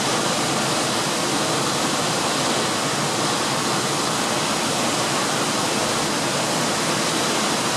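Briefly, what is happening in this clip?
Siklawa waterfall in the Tatra mountains, water falling and cascading over rock in a steady, unbroken rush.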